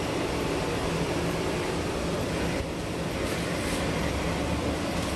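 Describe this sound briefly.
Loud, steady machine noise from car-wash equipment: a low hum under a constant rushing hiss.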